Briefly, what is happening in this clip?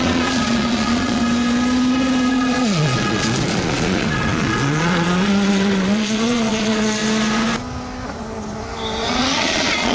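Rally cars' turbocharged four-cylinder engines running hard at high revs on a gravel stage.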